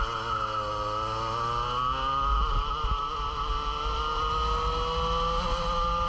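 Two-stroke kart engine heard onboard, running at speed; its pitch wavers through a corner, then climbs slowly and steadily as the kart accelerates.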